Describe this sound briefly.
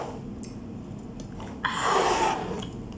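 Metal chopsticks clicking against a ceramic plate a few times while stirring and lifting instant noodles.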